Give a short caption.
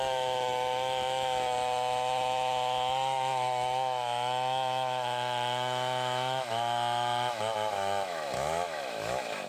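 Stihl 070 chainsaw's large single-cylinder two-stroke engine idling.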